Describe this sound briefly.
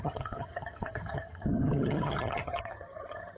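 Scuba diver breathing through an Atomic regulator underwater: the rush of exhaled bubbles comes in irregular bursts.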